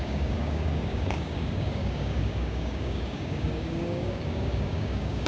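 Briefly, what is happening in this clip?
Steady low rumble of distant city street traffic heard from high above.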